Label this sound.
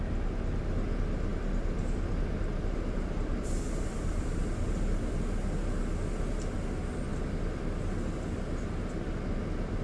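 bus engine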